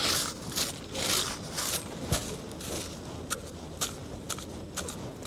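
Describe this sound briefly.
Small hand digging tool scraping and chopping into grassy soil and roots: a run of rustling scrapes.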